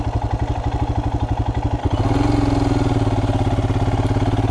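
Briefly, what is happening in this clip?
Royal Enfield Himalayan's single-cylinder engine running steadily while the motorcycle is ridden.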